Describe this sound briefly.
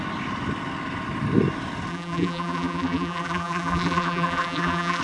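Two-wheel walking tractors' diesel engines running steadily as they haul trailers of rice sacks through mud, with a few short low thumps.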